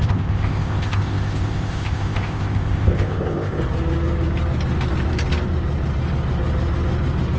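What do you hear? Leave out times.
Farm tractor's diesel engine running steadily while its tipping trailer, heavily loaded with stumps and branches, is being emptied.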